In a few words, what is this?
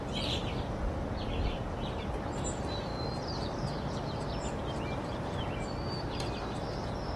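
birds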